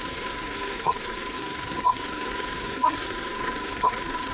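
Film-leader countdown: a short, high beep once a second, four times, over the steady rattling whir of a running film projector.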